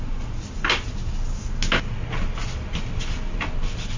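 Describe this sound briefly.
Light clicks and taps as vegetables and bamboo skewers are set down on a stainless steel tray.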